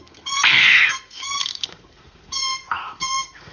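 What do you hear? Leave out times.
A dog squeezing a squeaky toy, giving short, high squeaks in quick clusters throughout.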